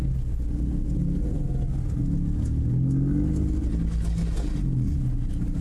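Car engine heard from inside the cabin, revving up and dropping back about three times at low speed.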